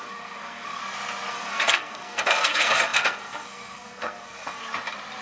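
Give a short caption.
Hitachi hydraulic excavator running under load, its engine and hydraulic pump giving a steady whine that shifts in pitch as the boom and bucket move. Several times the bucket clanks and crunches through the soil.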